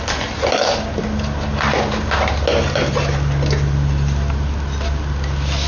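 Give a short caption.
A utensil stirring a thick coconut-milk and beaten-rice mixture in a metal pan, scraping and clinking against the pan.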